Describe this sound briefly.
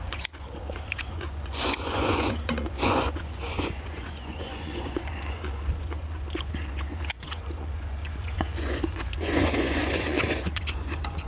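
People eating seafood ramen.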